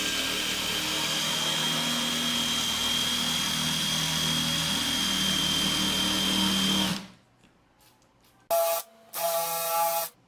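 Cordless drill spinning a diamond bit through wet porcelain tile: a steady grinding whine with a high whistle that runs for about eight seconds and then stops abruptly, the bit lubricated with soapy water to keep the tile from cracking. About a second and a half later come two short bursts, each well under a second.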